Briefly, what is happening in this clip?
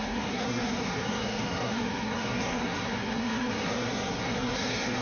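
Steady machinery hum in a ship's galley, one low tone with fainter overtones, under a light noise.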